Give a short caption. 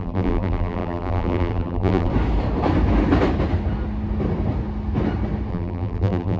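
Running sound inside a car of a JR E233-5000 series electric train: a steady rumble of wheels on rail.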